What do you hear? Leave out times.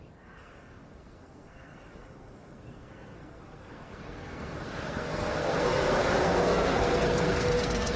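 An old bus drives past.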